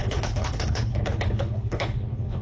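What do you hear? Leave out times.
Typing on a computer keyboard: quick runs of key clicks with short pauses between them, over a low steady hum.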